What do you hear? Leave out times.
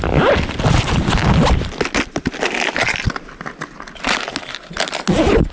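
Close handling noise from hands working through an open plastic tackle box of spinner lures.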